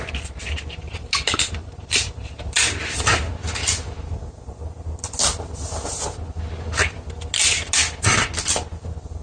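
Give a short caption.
Hands handling picture-frame parts: scattered short clicks, taps and crinkles of plastic and paper.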